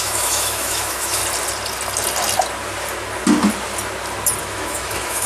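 Water poured into an aluminium pressure cooker over soaked chickpeas, splashing steadily for about three and a half seconds before stopping. A brief knock follows, then a few small clicks.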